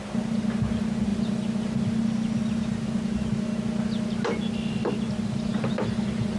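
A steady low hum runs throughout, growing louder just after the start. Three sharp clicks come in the second half.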